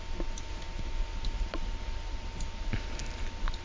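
Scattered computer mouse clicks, about ten sharp single clicks at uneven intervals, over a steady background hum.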